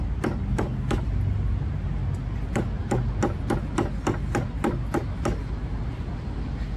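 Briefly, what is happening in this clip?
Large knife chopping into a young green coconut.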